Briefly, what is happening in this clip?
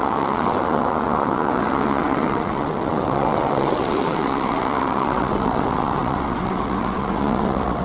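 LiAZ-6213.20 articulated diesel city bus idling amid passing traffic.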